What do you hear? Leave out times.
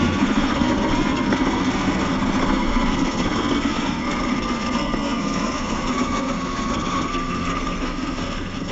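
Electric motor and geared drivetrain of an RC scale trail truck whining steadily as it drives over grass, fading as it moves away.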